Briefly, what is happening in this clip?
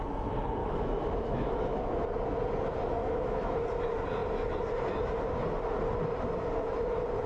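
London Underground train running through a tunnel, heard from inside the carriage.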